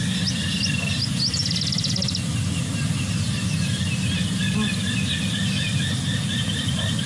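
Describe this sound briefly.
A steady chorus of frogs trilling in fast repeated pulses.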